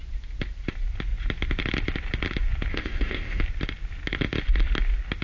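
Fireworks going off in a dense stream of sharp pops and crackles that thickens about half a second in, with one louder bang about four and a half seconds in.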